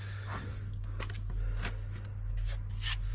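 Light rustling, scraping and a few short clicks of items being handled and picked up, over a steady low hum.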